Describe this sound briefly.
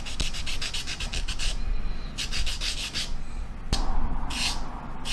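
A sanding sponge scrubbed rapidly back and forth over a small resin model part, in spurts of quick strokes with short pauses, cleaning up the part.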